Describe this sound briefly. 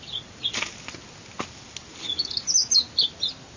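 A small songbird singing.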